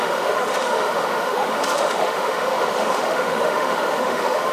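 Speedboat outboard motor idling steadily, with a few faint ticks and rattles about once a second.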